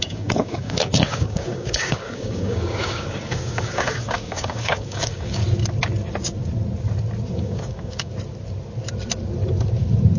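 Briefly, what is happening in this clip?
Clicks, knocks and light rattles from jumper wires and a connector being handled under a car's dashboard, over a steady low hum.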